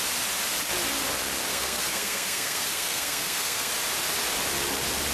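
Steady FM interstation hiss from an RTL-SDR receiver in wide-band FM mode, tuned between stations on the FM broadcast band. Faint traces of a weak station come through the noise.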